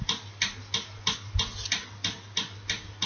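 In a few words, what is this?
ticking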